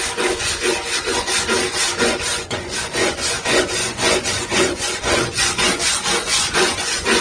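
Hand wire brush scrubbing rust and flaking paint off a metal lawn mower deck, in quick back-and-forth strokes about three to four a second, with a brief pause near the end.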